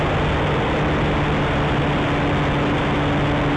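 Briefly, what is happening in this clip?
Irvine 53 two-stroke glow engine of a Wot 4 Mk3 model plane running in flight, heard from a wing-mounted camera under heavy wind rush.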